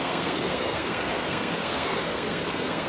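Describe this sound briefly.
Steady hiss of rain while Hiroden 650-type streetcar No. 653 creeps slowly into the platform; the rain covers most of the tram's own running sound.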